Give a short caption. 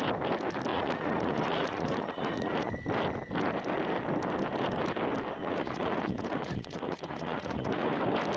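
Wind buffeting the microphone of a camera carried high on a kite, in gusts that swell and ease, with rapid, uneven knocking and rattling throughout.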